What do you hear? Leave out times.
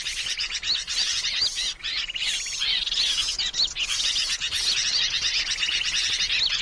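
Dense chorus of many small songbirds chirping and twittering at once, a mixed-species bird-lure recording.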